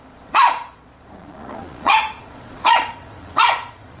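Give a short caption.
Shih Tzu puppy barking at a stick vacuum cleaner that is switched off.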